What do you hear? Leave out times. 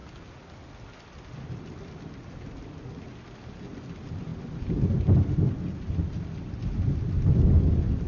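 Steady rain falling.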